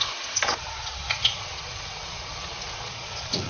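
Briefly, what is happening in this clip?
Batter fritters frying in shallow oil in a frying pan, a steady sizzle with light clicks of a fork against the pan.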